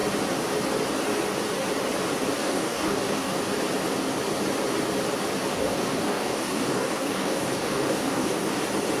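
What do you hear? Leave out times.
Rice mill machinery, including a rice optical sorter, running steadily: a constant hiss and rush with a faint hum underneath as milled rice streams through the chutes.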